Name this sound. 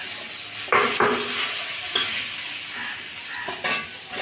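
frying onions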